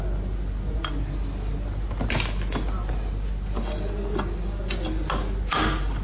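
Light clicks and knocks of a distribution transformer's porcelain LV bushing and its gasket being handled and set onto the steel cover plate, with one sharp knock a little before the end.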